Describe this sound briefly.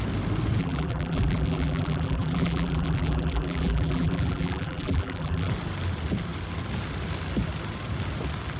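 Heavy rain falling hard on a car's roof and windshield, heard from inside the cabin as a dense, steady patter. A steady low engine hum runs underneath.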